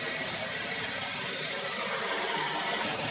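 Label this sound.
drill press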